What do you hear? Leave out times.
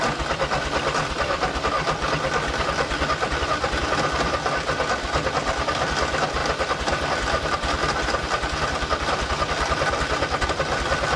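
Ford 8N tractor's four-cylinder flathead engine running steadily.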